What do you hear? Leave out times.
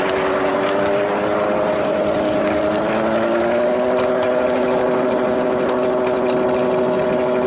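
Small engine of a homemade mini rail cart running steadily as the cart rolls along the track.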